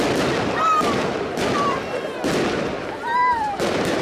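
Fireworks going off: about four loud bangs a second or so apart over continuous crackling of bursting shells.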